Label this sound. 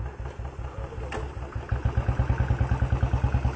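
vehicle engine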